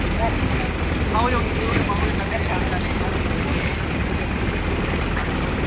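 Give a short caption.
Steady low rumble of an outrigger boat's engine running, with wind on the microphone and scattered distant voices.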